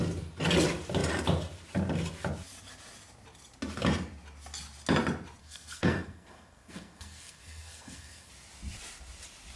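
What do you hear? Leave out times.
Hand scraping old gasket sealant off a metal engine cover plate.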